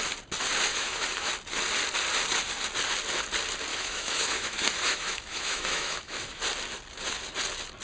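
Tissue paper crumpling and crinkling as it is folded and stuffed into a small treat box. The crinkling is continuous and full of small crackles, with two short breaks in the first two seconds.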